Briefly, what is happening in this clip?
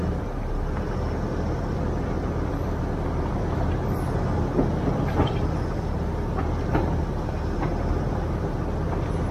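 Vehicle engine running at a steady low idle, with scattered light clicks and knocks.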